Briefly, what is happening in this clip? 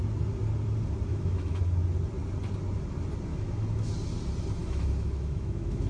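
Low rumble of a moving vehicle's engine and tyres heard from inside the cabin, its pitch rising and falling with speed. Late on there is a short hiss.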